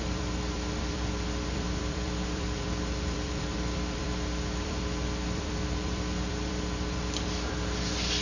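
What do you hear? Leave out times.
Steady electrical hum and hiss of room tone.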